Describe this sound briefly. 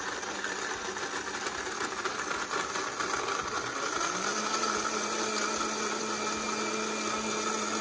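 Countertop blender running loud, crushing ice with lime juice and water into a slushy.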